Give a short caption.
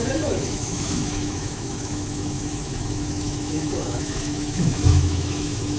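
Steady sizzle of the mushroom roast frying in its pan, with a faint steady hum underneath.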